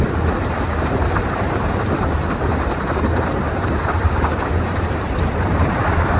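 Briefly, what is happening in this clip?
Car driving along a paved road.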